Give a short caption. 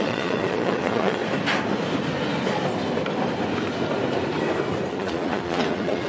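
Double-stack intermodal freight cars rolling past close by: a steady, loud sound of steel wheels on rail with frequent clicks as the wheels pass over rail joints.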